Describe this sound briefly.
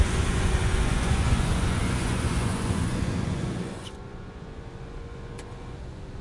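Cabin noise inside a BMW F30 328i (2.0-litre twin-scroll turbo four-cylinder) under hard highway acceleration.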